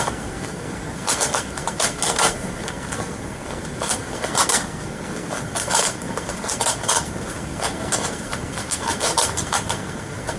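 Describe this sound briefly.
Plastic clicking of a Yuxin Little Magic megaminx being turned during a solve: quick runs of several turns broken by short pauses.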